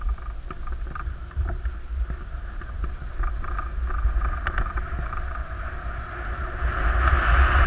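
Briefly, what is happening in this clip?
Skis sliding and scraping over packed snow on a downhill run, with wind rumbling on the microphone.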